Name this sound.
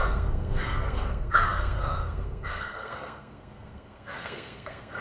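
woman crying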